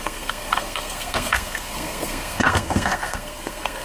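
Handling noise: a few scattered, irregular clicks and knocks as a Geiger counter's headset and metal probe are moved about on its case, the loudest knock about two and a half seconds in.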